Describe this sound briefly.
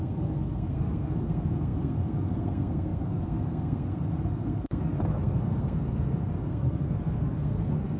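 Steady, loud low rumble of a Boeing 767 airliner cabin in flight: engine and airflow noise.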